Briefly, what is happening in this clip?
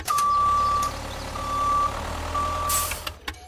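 Heavy-vehicle engine running steadily, matched to a toy tractor towing a brick trailer.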